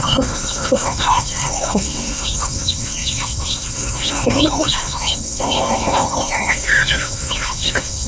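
Australorp and Brahma chicks peeping constantly in short, high chirps, with a mother hen's low clucks now and then.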